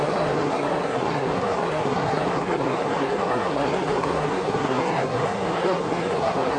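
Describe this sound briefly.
Interior running noise of a Suzuki Every kei van with Auto Gear Shift cruising at a steady speed: a steady engine and drivetrain hum under a constant hiss of tyres on a wet road.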